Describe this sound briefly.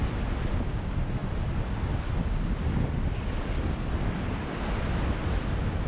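Whitewater river rapids rushing steadily and loudly around an inflatable raft, with wind buffeting the microphone.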